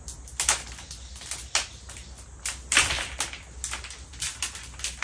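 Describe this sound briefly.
Hands working potting soil and small plants, making scattered light rustles and soft taps at an irregular pace.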